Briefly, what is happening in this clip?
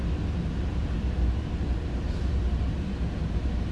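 Commuter train running along the track, heard from inside the passenger car: a steady low rumble.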